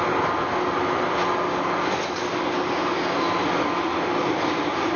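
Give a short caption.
Seibu New 101 series electric train's loud traction motors and gears whining steadily over rail running noise at speed, heard from the cab of the motor car.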